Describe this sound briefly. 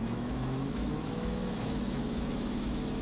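Scania drag-racing truck's diesel engine running and being revved, its pitch rising and falling.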